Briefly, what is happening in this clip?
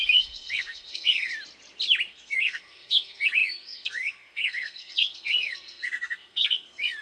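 Several songbirds singing at once.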